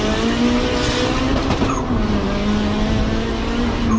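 Turbocharged Honda Civic engine heard from inside its stripped, roll-caged cabin, rising in pitch under acceleration, then dropping a little about two seconds in and holding steady. Road and wind noise run beneath it.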